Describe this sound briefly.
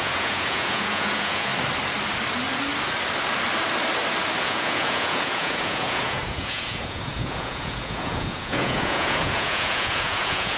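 Christ Genius Vitesse rollover car wash in its brush wash: rotating brushes washing a car with water spraying, a loud steady rushing noise with machine hum.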